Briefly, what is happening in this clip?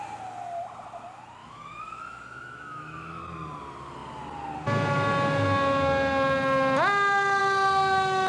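Emergency vehicle sirens on responding fire apparatus, loud.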